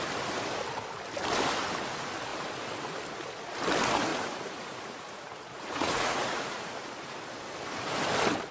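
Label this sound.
rushing noise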